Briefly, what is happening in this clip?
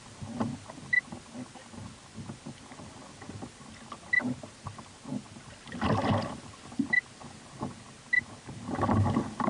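Irregular bursts of knocking, rustling and splashing as a large corvina, about 10 kg, is handled aboard a kayak.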